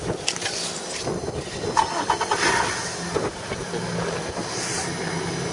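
A boat motor running with a steady low hum, clearer in the second half, under rubbing and knocks from the camera being handled.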